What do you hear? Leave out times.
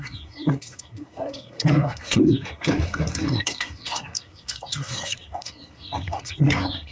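Hens clucking and small birds chirping, over close eating sounds of fingers working rice and curry in steel bowls and chewing, with a few louder thumps.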